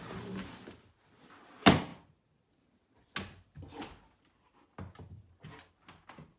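A loud knock about one and a half seconds in, then scattered lighter knocks and taps, as a dog bumps about a raised dog cot on a hardwood floor.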